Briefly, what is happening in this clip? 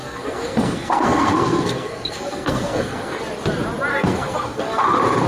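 Bowling alley noise: voices of other bowlers talking, broken by sharp knocks and thuds of bowling balls and pins, several times.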